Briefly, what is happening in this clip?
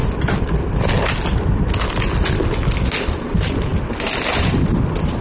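Clear plastic wrapping crinkling and rustling in irregular bursts as it is pulled off and handled while a placemat set is unwrapped.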